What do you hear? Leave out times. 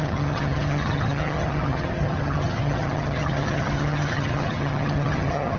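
Low steady drone of a passing oil tanker's engines, mixed with wind and lapping water.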